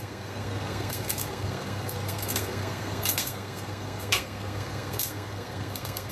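Cooking oil heating in an empty wok, giving a few short crackles and pops over a steady low hum and hiss.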